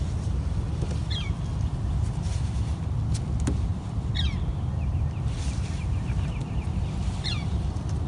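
A bird calls three times, about three seconds apart, each a short falling call, over a steady low rumble. Two sharp clicks come about three seconds in.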